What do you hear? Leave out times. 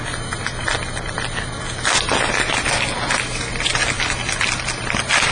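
Foil wrapper of a trading-card pack being torn open and crinkled in the hands, with the cards handled. A run of small crackles.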